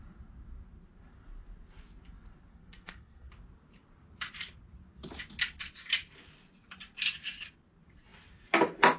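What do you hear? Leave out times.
Metal parts of a Sig P938 pistol clicking and scraping as it is stripped by hand, slide and guide rod being worked apart.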